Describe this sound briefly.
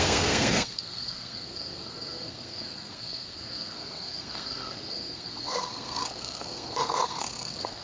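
Insects chirping steadily in a fast pulsing high trill.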